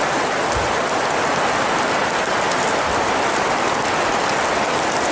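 Steady rain-like hiss of wet snow falling and pattering on surfaces, with faint fine ticks of individual flakes or drops.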